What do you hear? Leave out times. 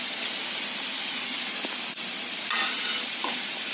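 Bread gulab jamun dough balls deep-frying in hot oil in an iron kadhai: a steady sizzle that grows gradually louder, with a few scattered sharp clicks.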